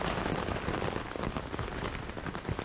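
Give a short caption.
Steady rain pattering, with scattered sharp ticks, heard in several short stretches cut apart by four brief silent gaps.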